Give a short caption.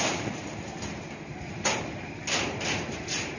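Long steel reinforcing bar being dragged and laid across a rebar mesh, clanking and scraping against the crossing bars in a dozen or so irregular knocks, some of them ringing briefly.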